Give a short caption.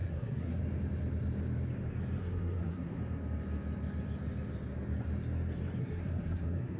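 Engine of a river cable ferry running as it crosses, a steady low drone with a faint thin whine above it.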